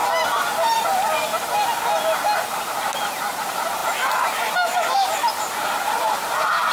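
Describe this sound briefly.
Many geese honking together in a flock, a dense chatter of overlapping calls.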